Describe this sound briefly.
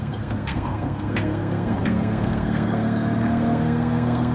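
BMW E39 530i's inline-six engine heard from inside the cabin, running at fairly steady revs under load.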